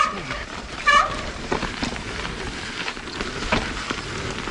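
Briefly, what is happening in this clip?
Mountain bike rolling down rock and onto a dirt trail, with tyre rumble and rattle from the bike.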